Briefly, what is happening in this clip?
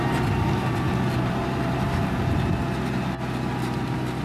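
Case IH 230 CVX tractor's six-cylinder diesel engine running steadily under load while pulling a five-furrow reversible plough. The sound cuts in abruptly a moment in.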